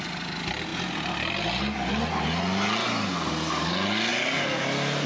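Off-road vehicle's engine idling steadily, then from about one and a half seconds in revved up and down again and again, its pitch rising and falling several times.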